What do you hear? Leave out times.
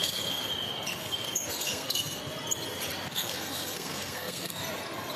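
A basketball game on court: the ball being dribbled and striking the floor again and again, with short high squeaks, over a steady background din of voices.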